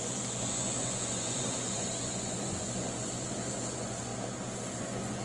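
Waffle batter sizzling on the hot grids of a closed 1950s GE waffle iron, a steady high hiss, over a steady low machine hum in the room.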